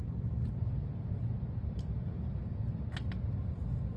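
A few faint clicks and taps of a small plastic glitter-glue bottle and its cap being handled, two of them in quick succession about three seconds in, over a steady low background hum.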